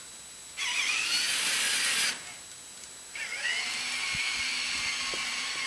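Robotic snow shovel's motors whirring in two runs, a short one about half a second in and a longer one from about halfway, each with a whine that shifts in pitch as the motor speeds up and slows.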